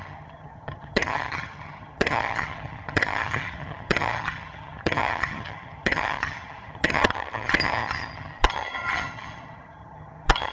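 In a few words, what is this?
gunshots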